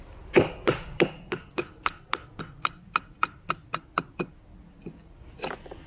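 Taxus Wisdom bushcraft knife chopping into wood: a quick run of about fifteen strikes, roughly four a second, the first loudest and the rest weakening, then one more strike near the end.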